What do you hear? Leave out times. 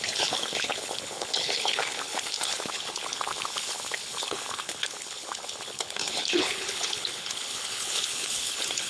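Breaded chicken cutlets deep-frying in hot oil in a metal kadai: a steady sizzle full of small crackling pops. A metal slotted ladle knocks and scrapes against the pan now and then as the cutlets are turned and lifted out.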